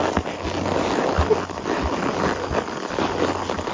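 A ridden horse walking up a trail hill: dull, uneven thuds of its footfalls over a steady rustling noise.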